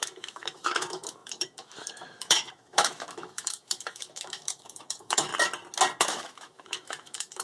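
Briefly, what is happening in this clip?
Homemade double-sided automatic can crusher, driven by a 90-volt DC permanent-magnet motor through a worm gear, running back and forth and crushing aluminum cans. The result is a run of sharp metallic clanks and crunches at uneven spacing, with the flattened cans clattering down into the bin.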